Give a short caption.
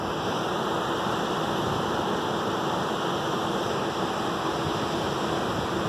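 Waterfall and river rapids running over rocks: a steady rush of falling water, with a faint steady hum underneath.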